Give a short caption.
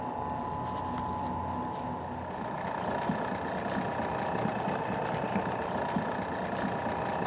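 Large commercial planetary stand mixer running steadily, its wire whip beating a thick egg-white and sugar nougat mixture in a stainless steel bowl: a constant motor hum and whine with light, fast ticking.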